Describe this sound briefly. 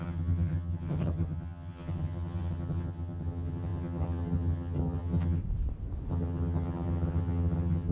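Wind buffeting a body-mounted action camera's microphone as a skier descends fast through deep powder, with the rushing and swishing of skis cutting through snow. It is a steady, loud rumble broken by irregular short surges.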